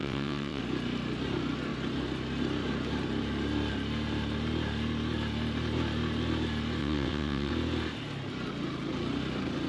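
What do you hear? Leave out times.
Yamaha FZ motorcycle's single-cylinder engine running while riding slowly over a rough dirt road, with a steady hiss alongside.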